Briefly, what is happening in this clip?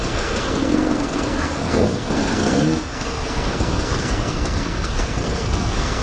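Two-stroke KTM 250 EXC dirt bike engine revving up and down as it is ridden, over a heavy rush of wind and track noise.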